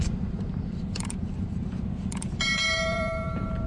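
A single bell-like ringing tone starts sharply about two and a half seconds in and holds for just over a second. It rings over a steady low rumble, with a few faint clicks.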